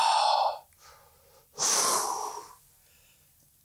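A man's drawn-out, falling 'oh' at the start, then one forceful breath out about two seconds in: breathing hard from the effort of slow leg circles done lying on the back.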